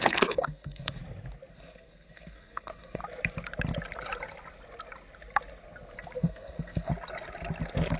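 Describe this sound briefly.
A swimmer diving in and swimming freestyle, heard through a camera held underwater: muffled splashing and bubbling from the strokes and kicks.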